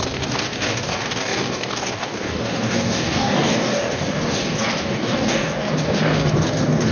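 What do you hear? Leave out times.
Twin-shaft industrial shredder crushing and tearing a scooter's plastic body panels and metal frame: a dense, continuous crackling and crunching.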